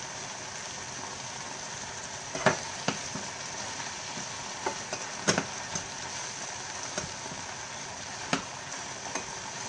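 Chopped red onion, garlic and mushrooms sizzling steadily in olive oil in a frying pan as they soften, stirred by a utensil that knocks against the pan a few times, the sharpest knock about halfway through.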